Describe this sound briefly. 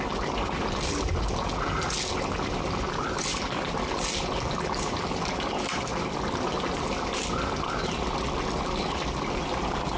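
Pork curry boiling in a large aluminium kadai: a steady bubbling with scattered sharp pops.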